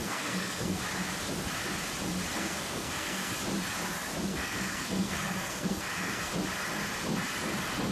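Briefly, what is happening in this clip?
A railway train running.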